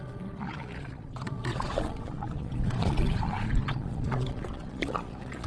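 Kayak paddling on calm creek water: a double-bladed paddle dipping and pulling, with water splashing and dripping off the blades about once a second.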